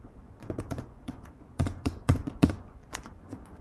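Keys being typed on a computer keyboard: faint clicks in short, irregular bursts.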